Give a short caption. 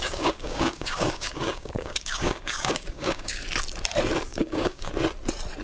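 Close-miked crunching of a frozen ice block being bitten and chewed in big bites: a continuous run of sharp cracks and crackles as the ice breaks between the teeth.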